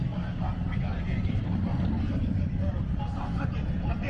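Night street ambience: a loud, steady low rumble with faint, indistinct voices of people talking.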